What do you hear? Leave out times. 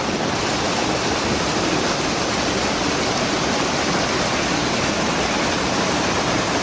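Mountain stream water rushing steadily over rocks and small cascades into a pool.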